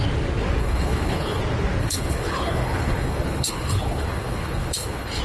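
Scissors snipping shoots and leaves off chili plants: a few faint, sharp snips a second or so apart, with a brief rustle of the foliage at the start.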